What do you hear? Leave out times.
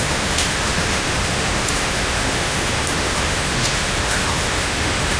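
Steady rain: an even hiss with scattered sharp raindrop ticks.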